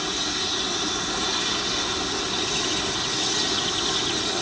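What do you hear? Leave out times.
Multirotor drone's motors and propellers whining steadily in a layered buzz.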